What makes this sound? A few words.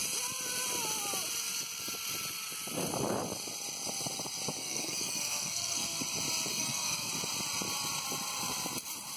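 wind noise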